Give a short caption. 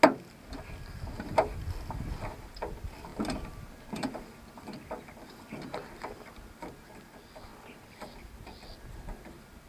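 A screwdriver backing screws out of a hand-push seed planter's plastic housing: faint scattered clicks and scraping.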